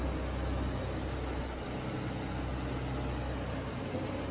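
Fishing boat's engine running at a steady speed, a constant low hum.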